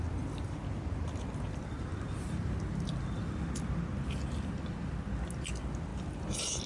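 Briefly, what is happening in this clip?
Close-up eating sounds: a person chewing pieces of boiled barracuda and rice eaten by hand, with wet mouth noises and scattered sharp clicks and smacks.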